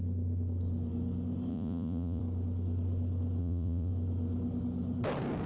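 A steady low hum made of several fixed tones, then near the end a sudden rush of noise as the LOSAT anti-tank missile's rocket motor fires on launch.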